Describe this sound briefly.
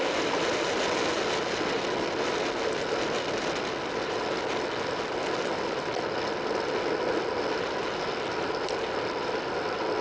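Steady, fairly quiet rolling noise of a bicycle riding along a road, picked up by a camera mounted low on the bike.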